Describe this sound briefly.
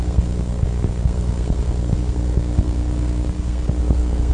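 Steady electrical mains-type hum with a stack of even overtones and a faint, constant crackle. No live sound from the filmed scene comes through.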